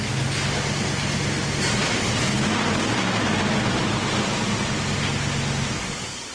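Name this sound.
truck engine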